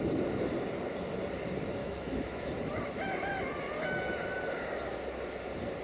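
A rooster crowing once, from about two and a half seconds in for roughly two seconds, over steady low background noise.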